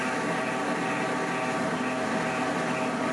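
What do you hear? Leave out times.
Plastic granule (dana) making machine, a 90 mm extruder line with strand pelletizer, running steadily: a constant mechanical drone made of several steady tones, with no change in speed.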